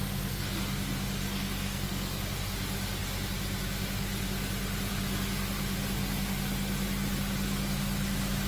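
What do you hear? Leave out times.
Rotary floor buffer running steadily, its motor humming while the black stripping pad scrubs unglazed tile wet with acid cleaner.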